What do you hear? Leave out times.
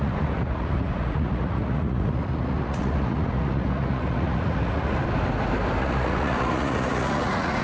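City street traffic: buses and cars driving past with their engines running.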